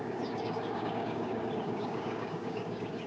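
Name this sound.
diesel locomotive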